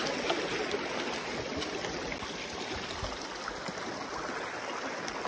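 Steady rushing of a mountain stream, an even wash of water noise with a few faint clicks over it.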